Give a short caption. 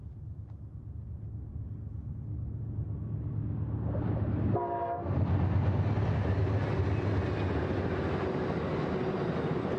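Amtrak P42DC diesel locomotive and bi-level passenger cars approaching and passing close by.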